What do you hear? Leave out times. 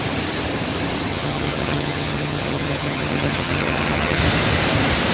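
Strong dust-storm wind gusting through trees.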